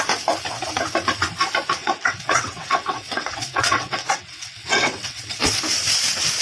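Wooden spatula scraping and knocking cooked rice and egg out of a steel bowl into a metal kadai, a quick irregular run of clicks and scrapes. About five and a half seconds in, a steady sizzle starts as the food is stirred in the hot kadai.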